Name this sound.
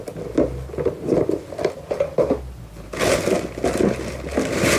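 plastic bag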